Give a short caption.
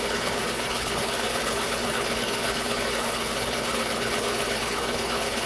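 Technicolor 810 8mm film-loop projector running: a steady, unchanging mechanical drone from its motor and film-transport mechanism.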